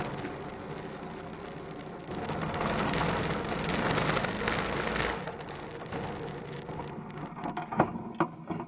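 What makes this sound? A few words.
go-kart engine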